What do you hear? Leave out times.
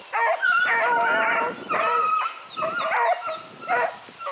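A pack of hounds baying and barking together, many voices overlapping.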